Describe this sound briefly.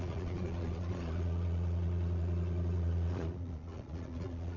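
Monster truck engine running loud and deep, heard from on board.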